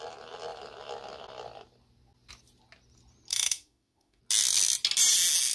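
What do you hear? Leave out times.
Sharp mechanical clicks.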